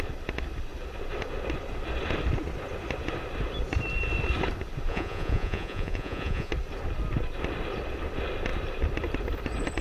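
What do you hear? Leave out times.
Dirt bike engine running at low speed with a rapid, crackly popping, heard close up from the handlebars.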